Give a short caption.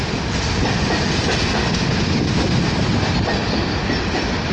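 CN freight train's covered hopper cars rolling past, wheels rumbling and knocking over the rail joints.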